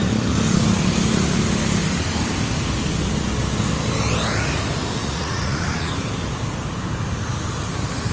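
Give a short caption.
Congested road traffic: bus and truck engines running and pulling past.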